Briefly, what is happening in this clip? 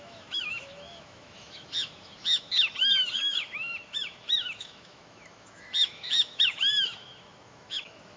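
Wild birds calling outdoors: repeated bursts of quick, arched chirps with short pauses between them, and fainter lower notes underneath.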